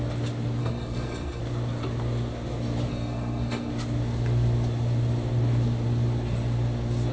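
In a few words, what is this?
plastic container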